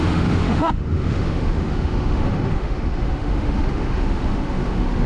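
Heavy wind rush over the helmet microphone and the Yamaha R15's single-cylinder engine running at speed on a highway, with a brief voice about half a second in.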